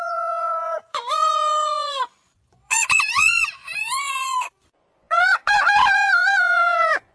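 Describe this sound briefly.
Roosters crowing one after another, about ten crows from several different birds. Some crows are short.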